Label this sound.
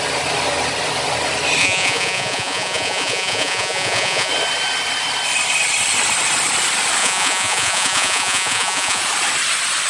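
power tool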